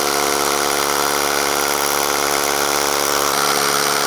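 Large rotary hammer drilling into a concrete block with a 10 mm hollow dust-extraction bit, a steady hammering drone, with the vacuum hosed to the bit drawing off the dust.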